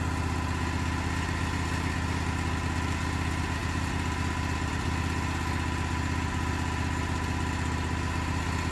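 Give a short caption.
The gas engine of a Wood-Mizer LT15GO band sawmill runs steadily at idle.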